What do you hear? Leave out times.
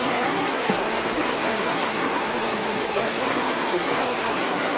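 Steady rush of flowing river water, an even noise without breaks.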